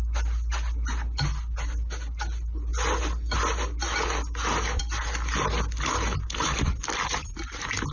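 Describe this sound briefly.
Slime being poked, pressed and squeezed by hand in a glass bowl, giving a dense run of short crunchy crackles and sticky clicks and pops.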